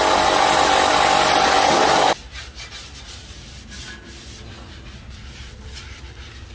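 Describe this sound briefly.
Pressure washer jet spraying metal garden chairs.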